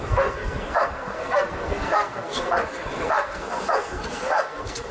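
German Shepherd barking in a steady rhythm, about nine barks at roughly two a second: the hold-and-bark at the blind, barking at the hidden helper in IPO protection work.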